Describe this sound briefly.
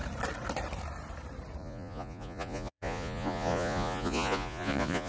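Skateboard wheels rolling and carving on the concrete of a skate bowl, with several sharp clacks as the board and trucks hit the coping and the deck.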